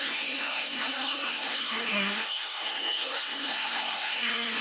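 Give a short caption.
Corded jigsaw running as it cuts through a plywood subfloor.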